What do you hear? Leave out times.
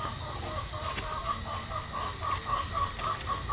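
Steady high-pitched drone of insects.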